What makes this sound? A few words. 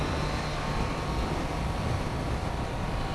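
motorcycle engine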